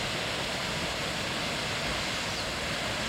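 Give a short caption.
Old Faithful geyser in full eruption: a steady rushing hiss of water and steam jetting from the vent.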